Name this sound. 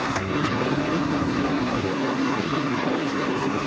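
tractor engine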